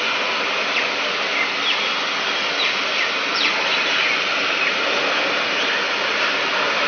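Steady outdoor background noise, with a few short, quick bird chirps scattered through it.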